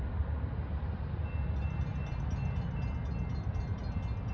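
Diesel locomotives of a Norfolk Southern freight train approaching, a steady low engine rumble. From about one and a half seconds in, a faint high ringing repeats at regular intervals over it.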